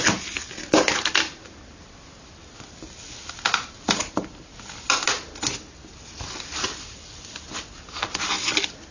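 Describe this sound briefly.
Fluffy cloud slime kneaded and stretched by hand, giving irregular sticky crackles, pops and tearing sounds.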